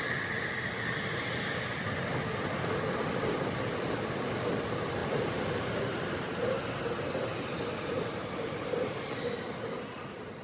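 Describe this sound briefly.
Tsukuba Express electric train heard from the front cab, running through an underground tunnel, with the audio sped up to double speed.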